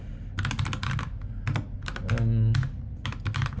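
Typing on a computer keyboard: quick runs of keystrokes in short bursts with pauses between. About halfway through there is a brief held voice sound.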